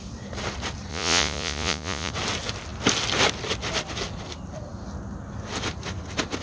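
Small pea gravel crunching and shifting as a black plastic sprinkler valve box is lifted and rocked in its gravel bed, letting the gravel run in underneath the box. Irregular crunches and scrapes, with one louder crunch about three seconds in.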